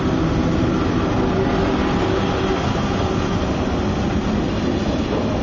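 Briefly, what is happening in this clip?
TGV high-speed trainset passing close along a station platform.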